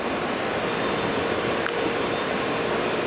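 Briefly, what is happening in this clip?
A boat's engine running in a steady drone, with a few faint clicks.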